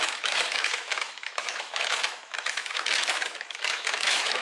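Plastic packaging crinkling and crackling as a courier bag and clear plastic wrap are cut with a blade and pulled open, in loud surges of rustling.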